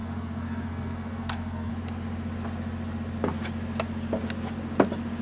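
A steady low mechanical hum, as of an engine or motor running, with a few short sharp clicks and knocks in the second half, the loudest about five seconds in.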